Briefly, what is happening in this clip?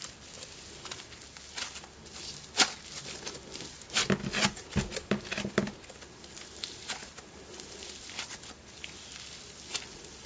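Hands kneading, stretching and tearing apart a fluffy yellow slime mixed with white snow-like granules: a string of crackles, tearing sounds and sharp little pops, busier in two stretches.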